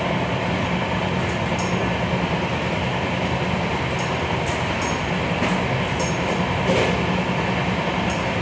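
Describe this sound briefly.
Passenger train running along the track, heard from on board: a steady rolling rumble and hiss of wheels on rail with a few light clicks.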